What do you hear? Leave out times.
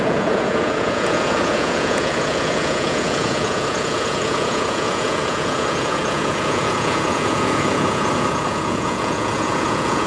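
Diesel engines of long-hood Peterbilt semi trucks running at close range, a loud steady drone that changes abruptly in tone a few times.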